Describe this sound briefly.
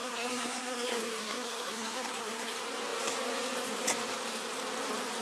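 Honeybees buzzing at a hive entrance.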